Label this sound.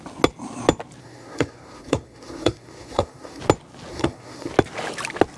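hatchet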